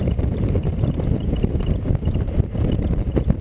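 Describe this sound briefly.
Steady low wind rush and road rumble on the microphone of a camera mounted on a vehicle moving at road speed, unchanging throughout.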